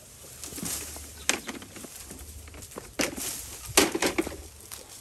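Dry bamboo leaves and stems rustling and crackling in a few sharp spells, loudest about four seconds in.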